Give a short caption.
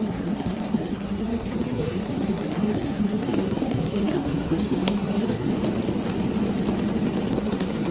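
Steady rain falling on a car's windscreen and roof, heard from inside the cabin as a dense, even patter with faint scattered drop ticks.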